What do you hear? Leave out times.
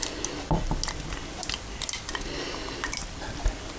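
Spatula scraping thick, sticky chutney out of a non-stick pan into a glass jar: soft wet squelches and plops with scattered light clicks, and a few sharper knocks of the spatula against the pan or jar.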